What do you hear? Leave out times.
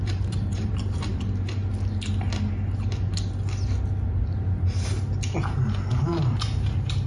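Close-up chewing and crunching of green papaya salad, a run of irregular crisp mouth clicks and crunches, over a steady low hum.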